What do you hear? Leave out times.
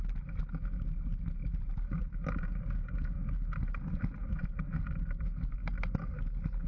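Steady, loud rumble of riding fast along a dirt trail: wind and vibration on a mounted camera, peppered with many small knocks from bumps, with no rising or falling engine pitch.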